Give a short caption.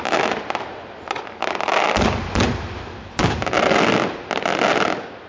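Traditional Maltese aerial fireworks bursting overhead. A rapid series of sharp bangs comes first.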